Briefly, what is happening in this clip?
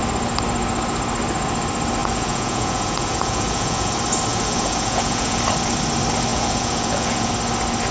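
Insects trilling in a steady, high, unbroken drone, with a few sharp clicks now and then.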